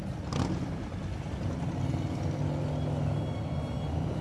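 Harley-Davidson V-twin motorcycle engine running steadily as the bike rides along at street speed, with a low throb and road noise. A short sharp click about half a second in.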